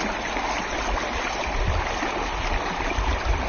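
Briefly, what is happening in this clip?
Shallow, fast-flowing small river rushing steadily over a riffle.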